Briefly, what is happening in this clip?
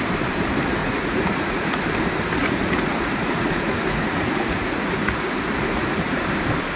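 River water flowing steadily, with a few short clicks scattered through it.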